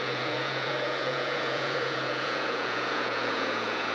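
Farm stock pulling tractor's diesel engine running flat out under full load as it drags a weight-transfer sled. The sound is a loud, steady engine note whose pitch dips slightly near the end.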